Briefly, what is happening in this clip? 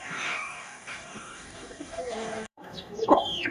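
Chickens chirping and clucking.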